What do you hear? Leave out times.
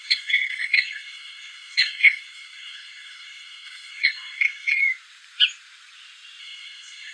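Gray catbird singing: a long, rambling run of short, varied phrases, one after another with brief pauses between them.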